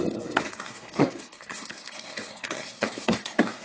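A wire-haired dachshund moving across a hard floor with a plastic case held in its mouth: irregular clicks and knocks of claws and case, the loudest about a second in and several more close together near the end.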